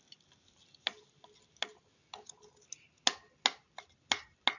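A spoon stirring yogurt in a dish, clicking against the dish as it goes round: a few scattered clicks at first, then a steadier run of about three clicks a second from about three seconds in.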